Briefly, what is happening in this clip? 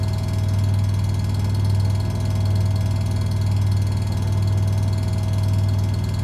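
Arçelik 8120 PMG front-loading washing machine running in its rinse cycle.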